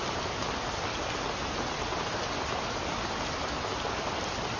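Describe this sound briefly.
Steady rain falling on tree foliage: an even hiss with scattered sharp ticks of individual drops.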